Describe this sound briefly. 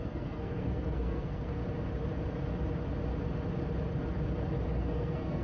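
Heavy diesel truck engine idling steadily.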